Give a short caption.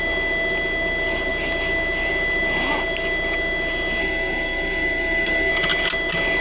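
Steady hum inside a stationary car.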